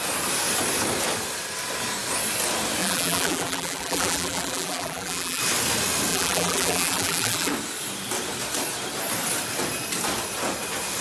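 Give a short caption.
Several radio-controlled cars running and ramming into one another on a plywood floor, a continuous clatter of small motors, wheels scrubbing on the wood and frequent cracks of model-car bodies colliding.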